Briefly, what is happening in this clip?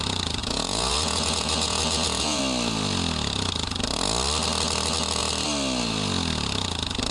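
Yamaha Tricker's single-cylinder four-stroke engine, revved up and back down over and over while standing.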